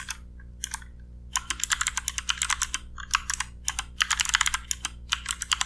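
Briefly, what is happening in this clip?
Fast typing on a mechanical keyboard with Kailh Speed Bronze (Thick Gold) clicky switches: rapid runs of sharp clicking keystrokes in bursts, broken by brief pauses.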